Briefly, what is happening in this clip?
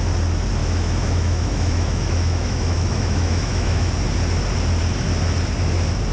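Rescue boat under way at speed in a choppy sea: a steady low engine drone under rushing water and spray along the hull, with wind buffeting the microphone.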